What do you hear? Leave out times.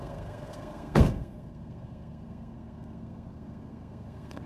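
Mercedes Actros 2545's 12.8-litre straight-six diesel idling steadily.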